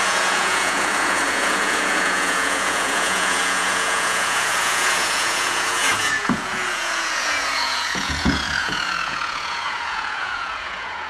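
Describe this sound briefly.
Craftsman circular saw cutting a strip off the edge of a door.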